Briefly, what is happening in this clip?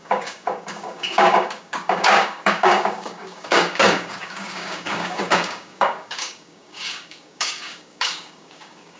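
Hard plastic clicking and knocking as 3D-printed PLA wing segments are handled and worked on a hard worktop.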